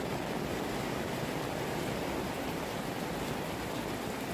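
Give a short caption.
Heavy rain pouring steadily onto a paved alley and the roofs around it: a dense, even hiss of falling water.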